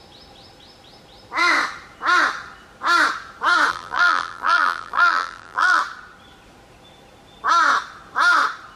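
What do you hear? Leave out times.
Crows cawing in harsh threat calls, about twenty caws in runs of several at a time with short pauses between runs.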